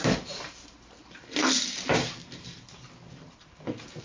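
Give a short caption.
A pug's treat ball being nosed about, knocking against the wooden kitchen cupboards and the tiled floor. The knocks come irregularly, several times.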